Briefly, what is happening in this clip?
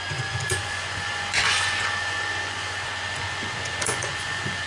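Plastic K'nex rods and connectors clicking as they are snapped together by hand, in scattered sharp clicks.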